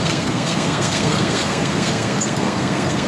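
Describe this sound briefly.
Palm kernel mill machinery running: a steel screw conveyor turning in its trough and moving crushed palm kernels, with a steady low hum and a constant dense clatter of kernels.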